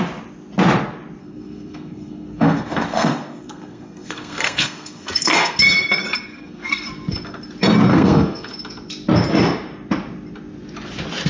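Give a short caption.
Steel hand tools being put away.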